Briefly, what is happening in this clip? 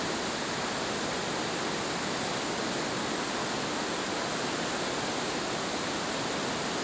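Steady rush of floodwater pouring over a diversion dam spillway at high flow.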